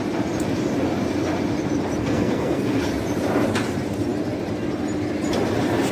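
Steady rumble of the Oblivion dive coaster's train moving along its elevated track toward the vertical drop. About six seconds in, a single voice lets out a loud rising whoop that holds its pitch, the loudest sound here.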